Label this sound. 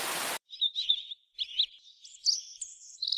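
birds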